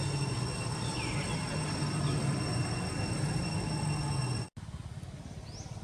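Outdoor ambience: a steady low hum with a steady high-pitched insect drone and a short chirp about a second in. The sound cuts out abruptly about four and a half seconds in and gives way to a quieter ambience with a rapid low flutter and one brief chirp.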